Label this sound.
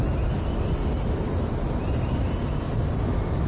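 insects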